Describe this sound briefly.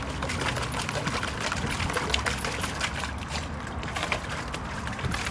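Water splashing and sloshing in a plastic paddling pool as a Jack Russell terrier splashes about in it, with many quick small splashes.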